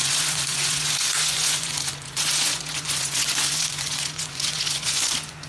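Clear plastic packaging bag crinkling and rustling as a new dryer door switch is pulled out of it by hand. The rustling stops about five seconds in.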